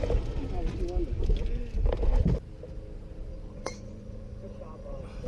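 Low rumbling noise with voices over it, cutting off abruptly about two and a half seconds in, followed by a faint steady low hum and a single sharp click.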